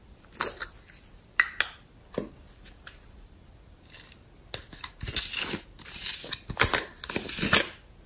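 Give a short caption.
Small plastic containers being handled by hand: lids twisted and popped open, plastic scraping and clicking, and toppings shaken out of a jar onto slime. It comes as scattered short rustles and clicks with pauses between them.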